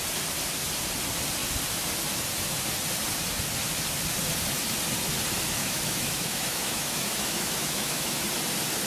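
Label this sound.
waterfall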